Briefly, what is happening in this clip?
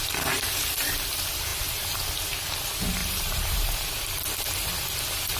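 Breadcrumb-coated noodle balls deep-frying in hot oil with a steady sizzle. A few light knocks come from a utensil turning them in the pan.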